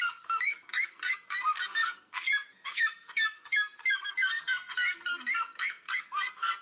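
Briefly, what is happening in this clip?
Two red-legged seriemas calling together.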